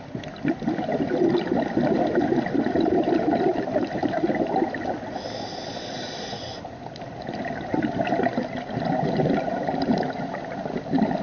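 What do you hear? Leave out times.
Scuba regulator breathing heard underwater.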